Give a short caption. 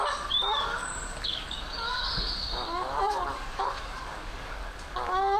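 Geese honking over and over, a series of harsh calls through the whole stretch, with small birds chirping higher up in the background.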